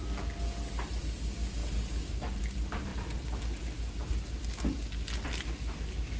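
Diced potatoes frying in a skillet with a soft, even crackle, while chorizo is squeezed from its casing into the pan and a wooden spoon knocks against it a few times. A low steady hum lies underneath.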